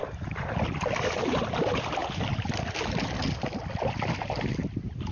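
Water lapping and splashing irregularly against the hull of a small fishing boat.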